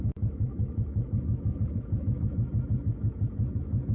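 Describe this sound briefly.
Royal Enfield Bullet 500's single-cylinder engine idling with a steady, even beat.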